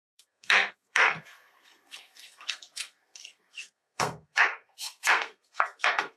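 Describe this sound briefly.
A knife chops papaya on a wooden cutting board in a run of short, sharp strokes.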